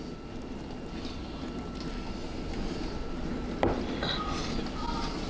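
Steady rumbling kitchen noise that grows a little louder, with a light knock about three and a half seconds in and a louder clatter near the end.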